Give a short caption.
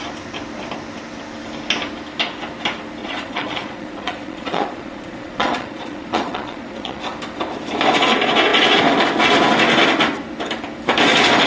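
Metal tools clicking and knocking as they are handled.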